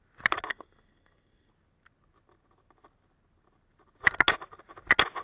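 Fishing rod and baitcasting reel being handled and worked: a few short bursts of dense rattling clicks, the loudest pair about four to five seconds in.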